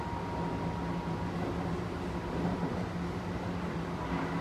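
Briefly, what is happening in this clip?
Kintetsu 1233-series electric train running at speed, heard inside the passenger car: a steady rumble of wheels on rail with a thin whine from the VVVF inverter held at one pitch.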